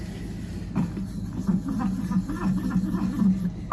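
Wooden spoon stirring a honey-butter glaze in a small saucepan: soft, irregular scraping, with a light knock about a second in and another near the end.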